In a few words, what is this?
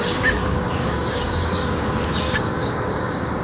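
bee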